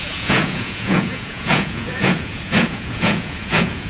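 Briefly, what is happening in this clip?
Steam locomotive working hard at speed.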